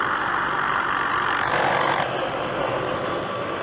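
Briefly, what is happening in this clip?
Helicopter engine and rotor noise close overhead.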